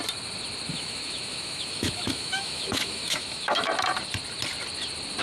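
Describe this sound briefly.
A steady high-pitched insect drone throughout, over sharp knocks and cracks of a machete splitting bamboo.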